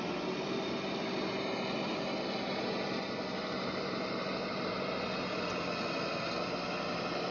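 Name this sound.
RC tractor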